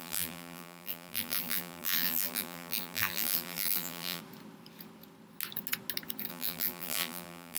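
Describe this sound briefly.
Computer keyboard being typed on: irregular runs of short key clicks.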